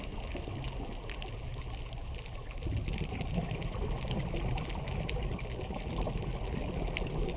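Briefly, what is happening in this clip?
Underwater ambience of the sea over a rocky reef: a steady wash of water noise with a low rumble and a constant fine crackle of clicks.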